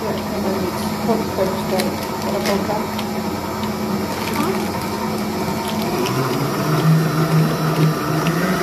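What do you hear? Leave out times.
Electric stand mixer running steadily as it whips egg whites for a sponge cake.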